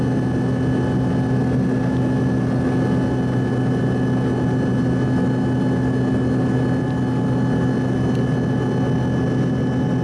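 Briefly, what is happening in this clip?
Cabin noise of an Embraer ERJ-145LR at liftoff and the first climb: its rear-mounted Rolls-Royce AE 3007 turbofans at takeoff power. It is a steady rushing drone with two low hums and fainter high whines held over it.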